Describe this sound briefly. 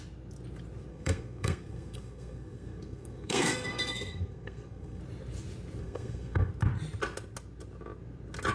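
Scattered knocks and clicks of kitchen things handled on a countertop around a closed quesadilla maker, among them a plastic salsa tub set down.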